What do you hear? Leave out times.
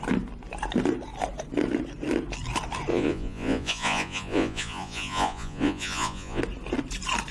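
Hard freezer ice being bitten out of an ice-cube tray and chewed: continuous dense crunching with many sharp cracks.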